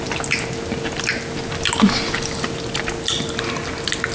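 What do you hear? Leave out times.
A person quietly chewing a mouthful of pumpkin white bean chili: soft, scattered mouth clicks over a faint steady hum.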